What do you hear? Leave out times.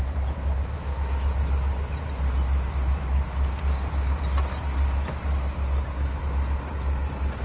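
Heavy diesel earthmoving machinery running: a steady, deep, pulsing engine rumble.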